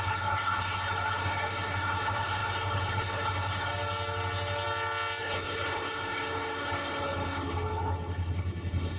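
EMD diesel freight locomotives sounding a multi-note air horn in one long, loud blast as they pass close by. The chord drops slightly in pitch as the locomotives go by and cuts off about eight seconds in. Under it runs a steady low rumble of engines and wheels, which carries on as the freight cars roll past.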